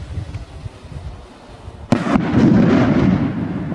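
Absolute Fireworks Final Assault display rocket bursting in the air: after a low rumble, a sharp bang comes about two seconds in, with a second close behind it, then a loud rolling rumble that fades.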